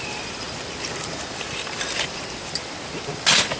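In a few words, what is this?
ambience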